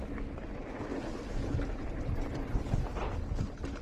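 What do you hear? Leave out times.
Mountain bike being ridden on a dirt trail: wind buffeting the microphone over the rumble of tyres on the ground.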